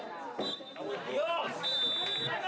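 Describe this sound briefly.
Football spectators chattering and shouting over one another.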